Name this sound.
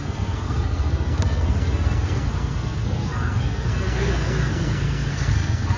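motorbike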